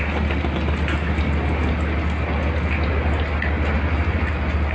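Puppies chewing and tearing raw meat from a metal tray: scattered small wet clicks and smacks over a steady low hum.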